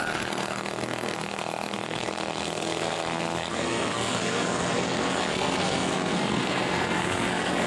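Several racing karts' small single-cylinder engines running at speed around a dirt oval, blending into one steady, loud drone.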